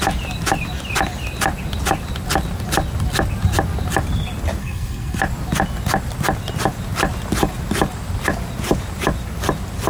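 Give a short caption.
Knife slicing green bananas on a wooden chopping board.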